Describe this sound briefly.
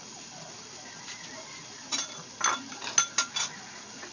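Chayote and cabbage stir-frying in a metal wok: a steady sizzle with the metal spatula clinking and scraping against the pan.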